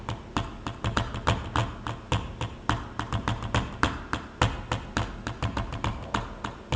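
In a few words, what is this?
footsteps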